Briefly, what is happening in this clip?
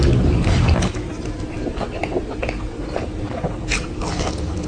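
Close-miked chewing and biting by a man eating rice and curry by hand, with sharp mouth clicks scattered throughout.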